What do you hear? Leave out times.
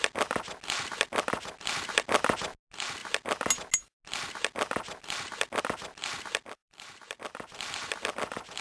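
Continuous crinkling, crackling noise, broken by several brief silences.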